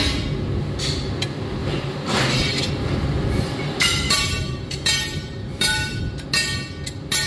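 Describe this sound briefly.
Hammer blows on steel in a leaf-spring workshop.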